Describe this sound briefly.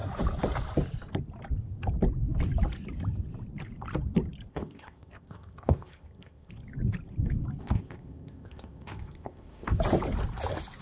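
Choppy water lapping against a kayak hull, with wind on the microphone and many small knocks throughout.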